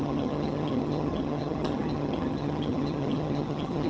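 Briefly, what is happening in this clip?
Shigaraki Kohgen Railway diesel railcar running along the line: a steady rumble of engine and wheels on rail, with a few sharp clicks from the track along the way.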